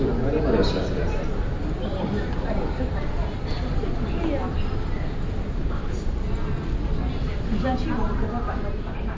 tokyo, airport, announcement
A short japanese announcement in the departure area
international city scapes - topographic field recordings and social ambiences
28 June 2011, 18:27